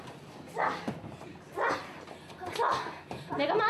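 Short, sharp shouts from human voices, about four of them roughly a second apart; the last rises in pitch.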